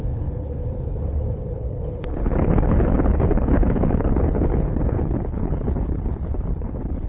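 Deep explosion rumble that swells louder about two seconds in, with crackling on top.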